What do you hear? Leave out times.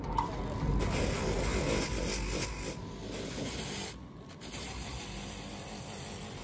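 Air-powered grinder with a wire-brush wheel buffing the rubber of a tyre sidewall.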